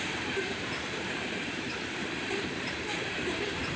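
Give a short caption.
Cars of a loaded coal train rolling past at speed: a steady rumble with the rapid clickety-clack of steel wheels over the rail joints and the grade crossing.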